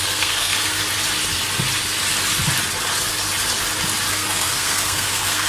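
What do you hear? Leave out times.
Pork belly braising in soy sauce and vinegar, sizzling with a steady hiss in a frying pan.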